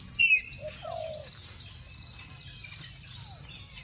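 Birds calling: a loud, short, harsh squawk about half a second in, then a lower call, then scattered faint chirps over a steady low background hum.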